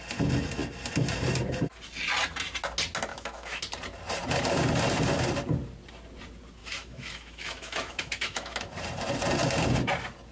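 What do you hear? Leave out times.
Thin doorbell wire being drawn off and pulled along through the joists, rubbing and scraping in irregular bursts with short clicks and knocks of handling.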